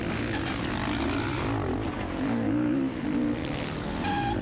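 Motocross bike engine revving up and down as the rider races along a dirt track, heard from the rider's helmet with wind and track noise.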